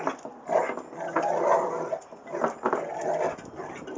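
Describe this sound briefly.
Rottweiler growling in repeated bouts as it plays with a ball on concrete, with a few sharp knocks and scrapes from the ball and its paws.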